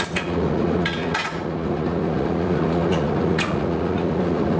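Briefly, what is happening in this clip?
Steel locking C-clamps clicking and clanking against a heavy steel angle and a steel welding table as they are worked open and shut, a dozen or so irregular sharp knocks, over a steady machine hum.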